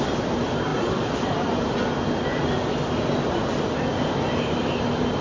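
Steady hum inside a metro train car standing at a station platform, with faint passenger voices.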